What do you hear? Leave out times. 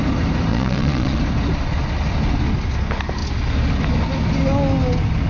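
Diesel semi-truck engine idling steadily, with a few light knocks over it.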